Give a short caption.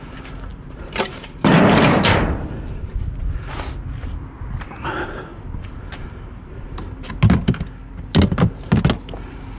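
Metal and plastic clatter as an aluminum electric frying pan is broken apart by hand for scrap: irregular clinks, knocks and cracks.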